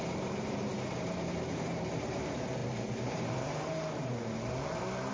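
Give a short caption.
Scale model V12 aero engine running on a test rig, driving a propeller.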